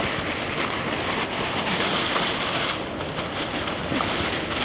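Dry fallen leaves rustling and crackling as they are scooped up by hand and tossed, while a Cavalier King Charles spaniel scrabbles and pounces through the leaf litter.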